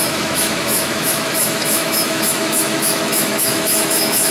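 CNC turning lathe's tool being jogged along the Z axis with the handwheel: a rapid, regular high-pitched ticking, about four a second, over a steady machine hum.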